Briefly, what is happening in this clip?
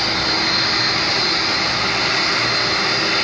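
Boeing 747's four jet engines at taxi power, a steady loud rumble with a high whine running over it as the airliner rolls along the taxiway.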